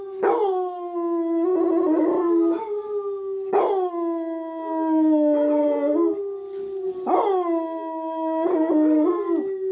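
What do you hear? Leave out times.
Basset hound howling: a string of long, steady-pitched howls, one after another with barely a break, each starting with a short sharp note.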